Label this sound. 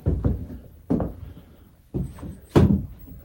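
thump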